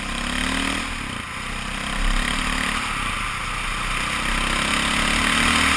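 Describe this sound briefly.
KTM 530 EXC single-cylinder four-stroke dirt bike engine running on the move, its pitch rising and falling with the throttle.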